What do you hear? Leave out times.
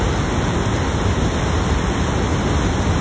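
Loud, steady hiss of static that never changes. It is a recording fault that buries the talking.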